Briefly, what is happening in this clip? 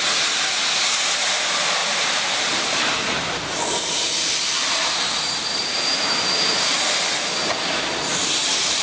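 Horizontal steam winding engine of a coal-mine shaft lift running: a steady, loud hiss and rumble of steam and moving rods, with faint held whining tones in it.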